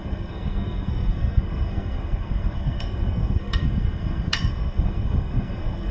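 Steady low rumble of moving air buffeting the microphone, with four light clinks of a metal spoon against a glass baking dish in the second half.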